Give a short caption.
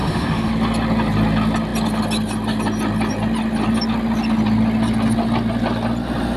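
Heavy diesel engine of earthmoving machinery running steadily, with a constant low engine note.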